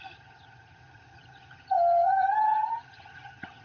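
A kitten mewing: one loud, drawn-out mew about two seconds in, lasting about a second and rising slightly in pitch.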